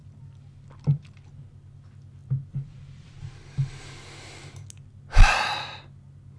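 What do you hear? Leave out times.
A man drinking tea from a glass: a click and a few small knocks and swallows.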